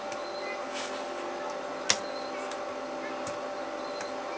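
Plastic pry tool working the Samsung Galaxy S4's frame apart: a few sharp clicks as the housing clips snap loose, the loudest about two seconds in and another near the end, over a steady background hum.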